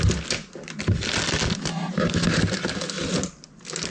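Thin plastic wrapping crinkling and rustling as plastic-wrapped boxes are lifted out of a cardboard shipping box, with small knocks of cardboard; the rustling stops briefly about three and a half seconds in.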